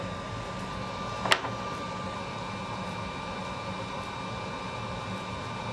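Steady hum of a fan with a thin, high steady whine, and one sharp click about one and a half seconds in.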